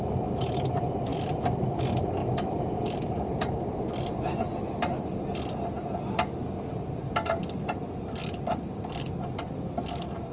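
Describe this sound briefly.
Ratchet wrench clicking in short irregular runs as a socket is turned on the clutch pressure-plate bolts.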